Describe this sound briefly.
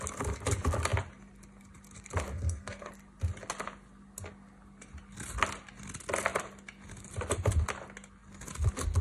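Snap-off utility knife blade shaving and chipping a dry bar of white soap: crisp, crackly scraping strokes in short runs with brief pauses between, as the dry soap crumbles off. A faint steady hum lies underneath.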